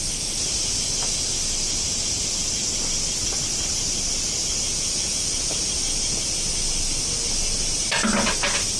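A steady, high-pitched chorus of insects. Near the end come a few sharp clattering knocks.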